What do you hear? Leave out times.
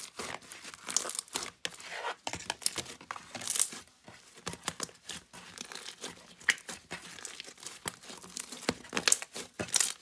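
Hands squeezing, stretching and pressing slime: a dense, steady run of sticky crackles and small pops.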